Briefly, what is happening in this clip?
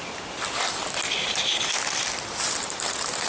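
Fingernails and fingers scratching and crinkling thin HDPE and LDPE plastic bags.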